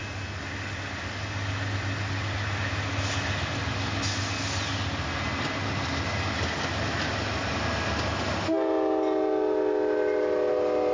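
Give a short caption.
Diesel-hauled passenger train passing at speed: the locomotive's engine rumble builds as it approaches.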